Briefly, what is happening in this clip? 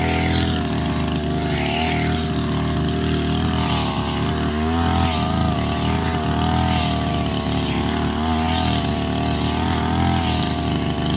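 Backpack brush cutter with a circular blade running while cutting tall grass. The engine speed wavers up and down and dips briefly several times as the blade takes load.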